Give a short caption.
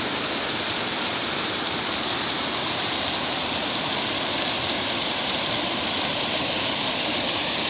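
Steady rush of water spilling over a low dam across a river.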